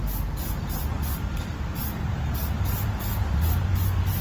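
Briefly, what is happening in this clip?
Aerosol spray paint can hissing in short repeated spurts, stopping briefly a few times between passes, over a low rumble.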